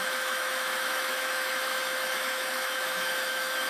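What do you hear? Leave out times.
Router spindle of a home-built CNC machine running steadily as it cuts inch-thick pink foam, with a shop vac drawing off the dust through a hose beside the bit: a steady high whine over a rush of air.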